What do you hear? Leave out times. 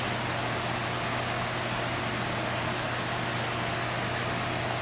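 Steady, even rush of moving water with a constant low hum underneath, unchanging throughout.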